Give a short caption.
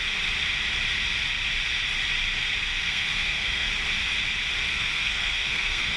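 Steady wind rush over the camera on a sport motorcycle cruising at highway speed, with the engine running underneath at an even pitch.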